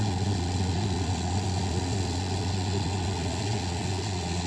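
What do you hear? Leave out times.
John Deere S680i combine harvester running under load while cutting and threshing wheat.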